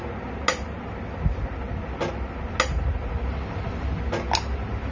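Flovell F01D12 pneumatic fluid dispenser switching its air valve on and off on its timer: six sharp clicks, spaced alternately about 1.5 s and 0.6 s apart, matching a setting of 1.5 s on and 0.6 s off.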